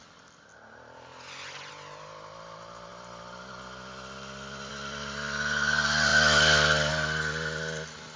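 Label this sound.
motorized bike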